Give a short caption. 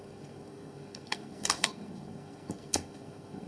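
Clear sticky tape being pulled from a desk tape dispenser and torn off on its cutter.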